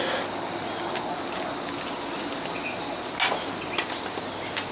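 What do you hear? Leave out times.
Scattered metal clanks and clicks as vise grips and a red-hot steel bar clamped in a bench vise are worked, twisting the stock into an auger bit.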